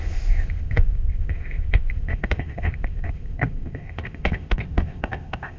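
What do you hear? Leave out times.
Many small, sharp clicks and taps at irregular intervals as riding gear is handled at a parked motorcycle, over a steady low rumble.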